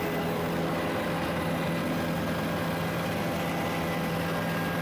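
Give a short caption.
Tour helicopter in flight, heard from inside the cabin: a steady, loud drone of turbine engine and rotor with a few constant whining tones.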